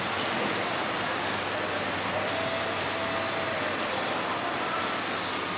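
Steady rushing outdoor background noise with no distinct events, and a faint held tone around the middle.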